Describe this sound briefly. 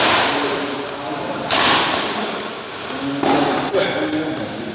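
Badminton rackets striking a shuttlecock in a rally.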